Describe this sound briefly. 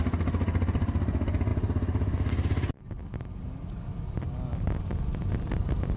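Heavy truck diesel engine pulling round a hairpin bend.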